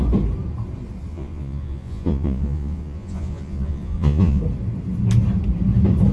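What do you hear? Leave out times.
Izukyu 2100 series electric train running, heard inside the front car.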